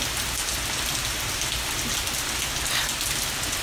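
Steady background hiss with scattered faint ticks and a low rumble underneath, in a pause between spoken words.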